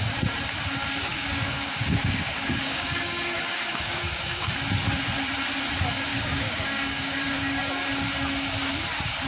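Wind buffeting the microphone in irregular low rumbles over a steady outdoor hiss, with a few short thumps.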